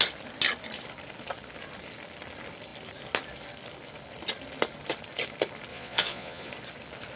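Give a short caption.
Coconut-milk catfish stew simmering in a wok over a wood fire, a steady hiss and bubble, with a metal utensil clinking and scraping against the pan in scattered clusters as greens are stirred in.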